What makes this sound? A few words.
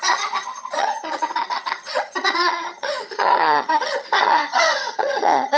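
child laughter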